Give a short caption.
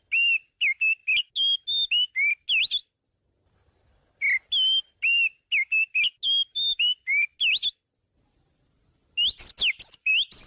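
Oriental magpie-robin (kacer) lure call.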